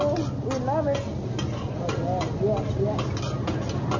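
Food sizzling on a teppanyaki hibachi griddle, with frequent sharp clicks of metal spatulas working on the hot steel.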